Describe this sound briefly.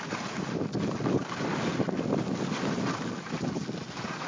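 Wind rushing over the microphone of a phone carried downhill by a skier, mixed with the hiss of skis sliding on snow, swelling and easing several times.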